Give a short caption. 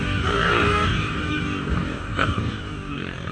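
YCF Bigy pit bike's new Daytona Anima 190 four-stroke single-cylinder engine being ridden gently during run-in, at light throttle.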